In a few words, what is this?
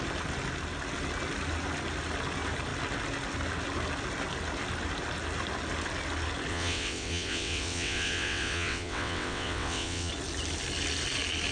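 hose water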